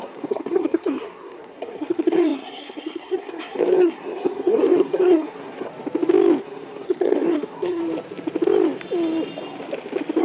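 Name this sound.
pigeon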